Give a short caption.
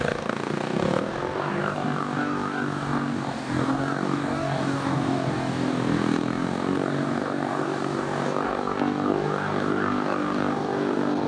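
Kawasaki Brute Force 750 ATV's V-twin engine held at high revs under load while churning through deep mud.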